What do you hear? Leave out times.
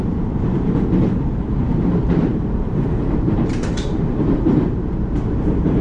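Electric local train running over a steel truss bridge, heard from inside the carriage: a loud, steady rumble of wheels on rails with scattered clicks.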